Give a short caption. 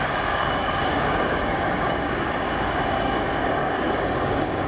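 Jet aircraft engines running steadily at low, taxiing power: a continuous roar with several high whining tones.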